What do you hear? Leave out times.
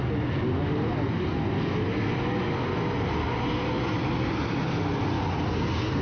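A field of DIRTcar UMP Modified dirt-track race cars at speed: many V8 engines running at once, their pitches rising and falling over one another as they rev through the turns, loud and continuous.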